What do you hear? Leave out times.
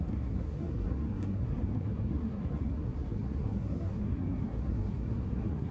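Airbus A320 cabin noise on final approach: a steady rumble of engines and rushing air.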